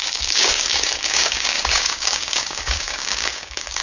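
Clear cellophane wrapper crinkling and crackling as it is peeled off a cardboard cake box, one louder crackle about half a second in.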